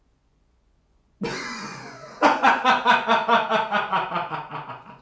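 A man bursting into loud laughter about one and a half seconds in: one drawn-out first burst, then a run of rapid ha-ha bursts at about four a second that slowly fade.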